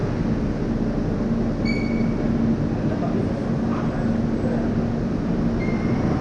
cologne, apellhofplatz, ubahn station - cologne apellhofplatz, ubahn station
u-bahnstation - nachmittags
soundmap nrw: social ambiences/ listen to the people - in & outdoor nearfield recordings